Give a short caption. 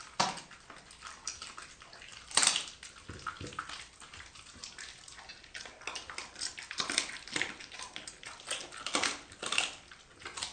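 Large dog chewing raw food with wet, irregular smacks and crunches of its jaws and tongue, some bites much louder than others.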